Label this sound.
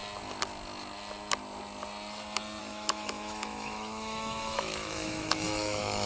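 model airplane engine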